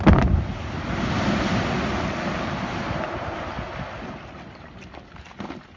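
Quarry rock blast: sharp explosive bangs right at the start, then a long rushing rumble of blasted rock and debris coming down, fading away over about four seconds.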